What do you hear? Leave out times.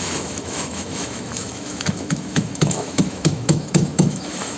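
Masonry work: a small trowel scraping and tapping wet cement mortar, and stone bricks being set and pressed into place, giving a run of small scrapes, grits and clicks.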